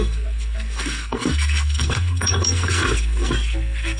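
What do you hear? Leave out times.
Flat steel plates and a threaded steel block clinking and clattering against one another as they are handled and fitted together on a wooden bench, in two clusters of sharp clinks.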